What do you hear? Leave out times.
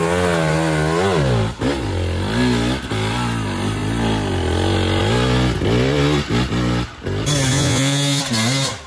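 Off-road enduro motorcycle engines revving hard and unevenly under load as the bikes claw up a steep slope.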